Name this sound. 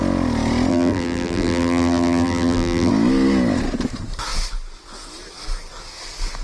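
dirt bike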